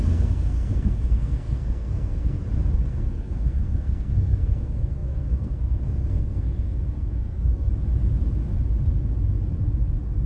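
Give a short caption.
Road noise inside a moving car: a steady low rumble of engine and tyres.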